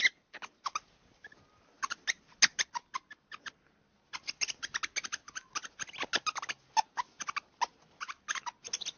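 Ring-tailed lemur chewing leafy greens: quick irregular runs of crisp crunching clicks, with a brief pause about four seconds in.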